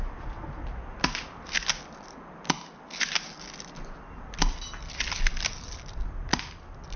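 Footsteps crunching over rubble and debris, with about a dozen sharp cracks and clicks at irregular intervals, some in quick clusters.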